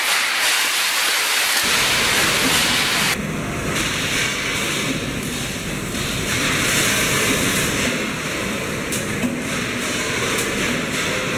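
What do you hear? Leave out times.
Factory packing line running: conveyor belts and a vertical charcoal baling machine making a loud, steady mechanical noise.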